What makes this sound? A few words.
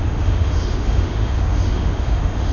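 road traffic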